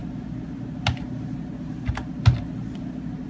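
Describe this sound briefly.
Computer keyboard keys typed one at a time as a password is entered.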